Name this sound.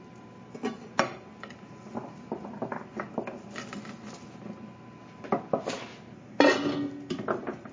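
knife chopping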